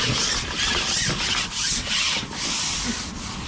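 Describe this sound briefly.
Rubbing and scraping as a fishing pole is handled close to the microphone, with hands and a fleece sleeve sliding against the pole in uneven strokes.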